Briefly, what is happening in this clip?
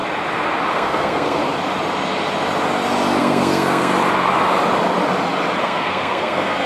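CFM56 jet engines of an Airbus A320 running at high power as it rolls along the runway for takeoff: a loud, steady roar that swells and eases several times.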